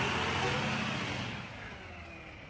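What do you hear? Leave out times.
McNeilus ZR automated side-loader garbage truck on a Peterbilt 520 chassis working its hydraulic arm to empty trash carts. The engine rises in a whine as the arm cycles.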